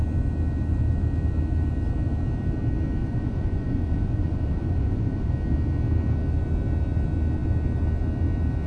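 Cabin noise inside a Boeing 737-800 in flight after take-off: the steady low rumble of its CFM56-7B turbofan engines and the rush of air along the fuselage, with a few faint steady hum tones above it.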